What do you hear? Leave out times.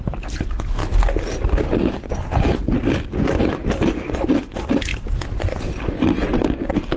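Shaved ice being bitten and chewed close to the microphone: a dense, continuous run of crisp crackling crunches.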